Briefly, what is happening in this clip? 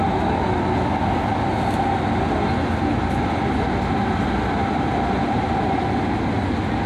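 Inside a Metro C Line light-rail car running at speed: a steady rolling rumble of the wheels on the track.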